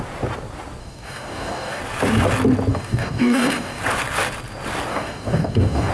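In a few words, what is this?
human voice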